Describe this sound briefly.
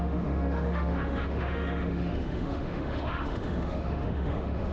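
Jet boat engine running hard at speed, with the rush of water spray and wind buffeting the microphone.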